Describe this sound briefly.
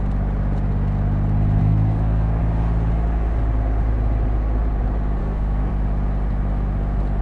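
Triumph Rocket 3's 2.5-litre inline three-cylinder engine and exhaust running under way on the road.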